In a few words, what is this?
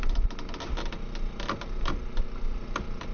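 sailboat rigging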